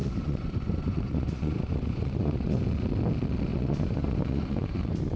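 Cruiser motorcycle riding at road speed: steady, heavy wind rumble on the handlebar-mounted action camera's microphone, with the engine running underneath.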